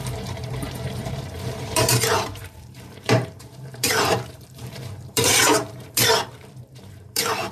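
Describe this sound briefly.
Spatula scraping and stirring in a metal kadai, tossing boiled Maggi noodles with vegetables in the last of the cooking liquid.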